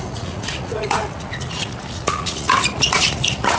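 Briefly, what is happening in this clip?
Pickleball paddles hitting a plastic ball in a doubles rally.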